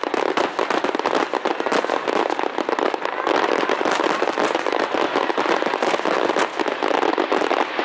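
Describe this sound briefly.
Dense fireworks barrage.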